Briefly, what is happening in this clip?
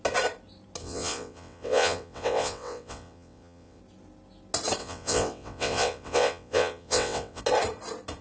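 Metal spoon scraping cooked tomatoes out of a pot and clinking against the rim of a glass jar as the jar is filled. The scrapes and taps come in irregular clusters, with two short pauses.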